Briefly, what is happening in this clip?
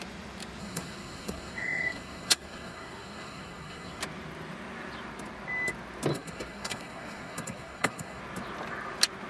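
2000 Mitsubishi Dion's 2.0-litre GDI engine idling, heard as a steady low hum from inside the cabin, with a number of sharp clicks and three short high beeps.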